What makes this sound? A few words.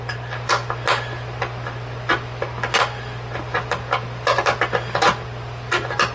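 Allen wrench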